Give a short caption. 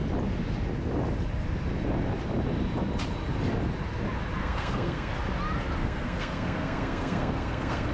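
Outdoor carnival ambience: wind buffeting the microphone with a heavy low rumble, background voices of people nearby, and a faint steady mechanical hum under it.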